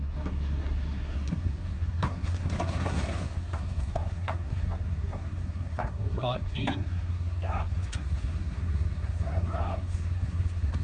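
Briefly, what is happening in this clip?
An engine idling as a low, steady drone, with a few scattered sharp knocks.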